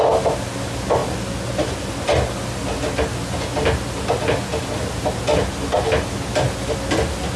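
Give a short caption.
Kitchen sounds at an electric pancake griddle: scattered light clicks and taps.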